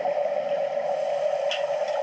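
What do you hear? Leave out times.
Steady, even mechanical hum picked up underwater in a swimming pool.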